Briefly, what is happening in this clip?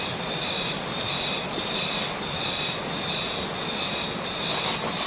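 A chorus of tropical forest insects chirring steadily.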